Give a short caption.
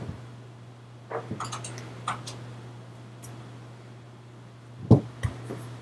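Scattered soft clicks, taps and slaps of hands striking each other and the body as they move.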